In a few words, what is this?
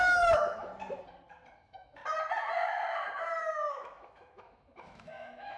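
rooster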